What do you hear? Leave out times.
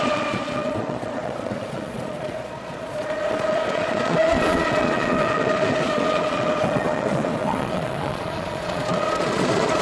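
Electric RC hydroplane running at full speed: the high, steady whine of its Neu 2215 brushless motor and propeller, with a hiss of spray.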